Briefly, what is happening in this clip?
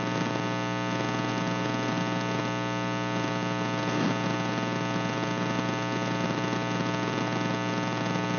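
Steady electrical mains hum, a buzz with many overtones and no speech.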